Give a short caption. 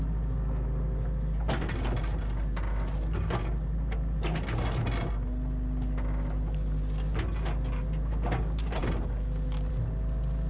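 New Holland Kobelco E50.2 mini excavator's diesel engine and hydraulics running steadily under load.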